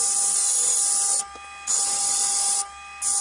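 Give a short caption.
Edge of a steel damascus cleaver being ground on a benchtop disc sander's spinning 80-grit sanding disc.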